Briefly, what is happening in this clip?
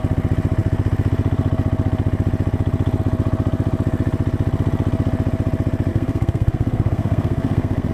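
Tractor engine running at a steady speed.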